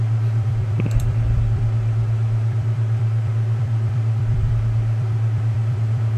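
Steady low hum in the room or recording chain, with a single sharp click about a second in and a couple of faint low thuds.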